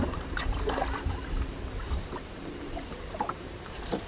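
A hooked perch splashing at the water's surface beside an aluminium boat, with scattered small splashes and knocks. Near the end comes a single heavy thump on the boat.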